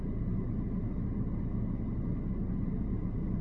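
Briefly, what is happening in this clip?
Steady low rumble of a car engine idling, heard from inside the car, with a faint steady high tone over it.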